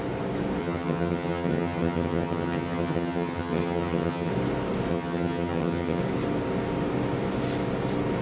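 Steady mechanical hum made of several constant low tones, unchanging throughout, with a couple of faint clicks.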